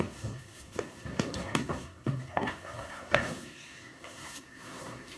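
A metal spoon stirring and scraping a thick cottage-cheese and cheese filling in a plastic bowl: irregular short clicks and scrapes about every half second, over a faint steady low hum.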